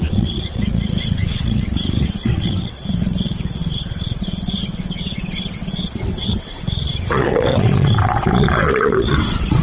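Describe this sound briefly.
A mating pair of African leopards growling low and rough in repeated spells.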